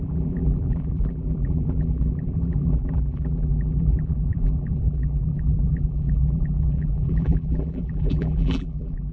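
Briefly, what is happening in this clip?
Cabin sound of a Mazdaspeed 3 being driven: the 2.3-litre turbocharged four-cylinder and the road make a steady low rumble.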